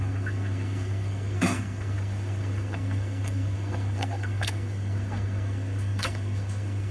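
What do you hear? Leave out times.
Newborn baby monkey suckling milk from a feeding bottle: faint wet sucking and smacking sounds.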